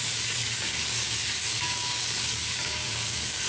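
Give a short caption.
Sliced bamboo shoots and dried mushrooms sizzling steadily in hot oil in a wok while being stirred with a wooden spatula, with occasional light clicks.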